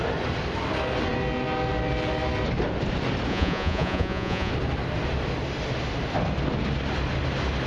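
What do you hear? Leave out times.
Autorack freight cars rolling past with a steady rumble of wheels on rail.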